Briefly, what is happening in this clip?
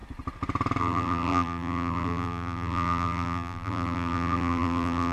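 ATV engine running steadily at low speed.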